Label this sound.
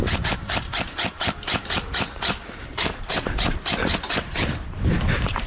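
airsoft gun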